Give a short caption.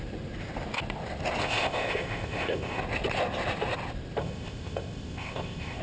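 Scattered clicks, knocks and scrapes over a low background.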